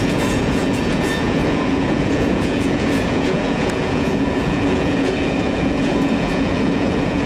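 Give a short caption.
Rake of Pullman coaches passing on the track, wheels clicking over the rail joints over a steady rolling noise.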